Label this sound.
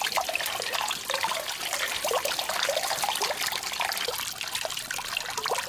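water splashing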